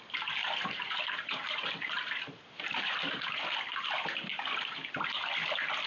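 Water swishing and sloshing in a plastic tote as a stick stirs it round, dissolving alum and salt into a tanning solution, with a brief lull about two seconds in.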